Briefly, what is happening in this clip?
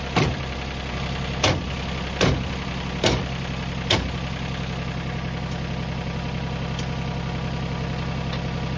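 John Deere 750 compact tractor's three-cylinder diesel engine idling steadily.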